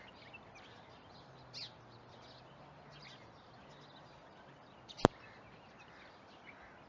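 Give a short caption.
Small birds calling.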